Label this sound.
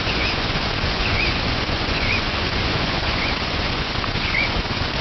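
bird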